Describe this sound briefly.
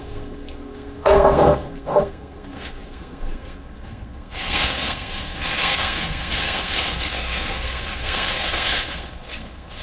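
Plastic shopping bags rustling as groceries are taken out and set down.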